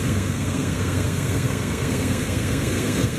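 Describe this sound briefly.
Fendt 939 tractor's six-cylinder diesel engine running steadily under load while pulling a seed drill through the soil.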